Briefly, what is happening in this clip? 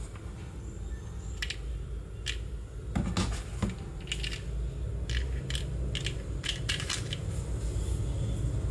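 Plastic clicks and clacks of a cheap toy pistol being handled and worked.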